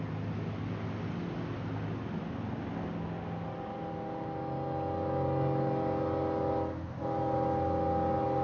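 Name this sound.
train horn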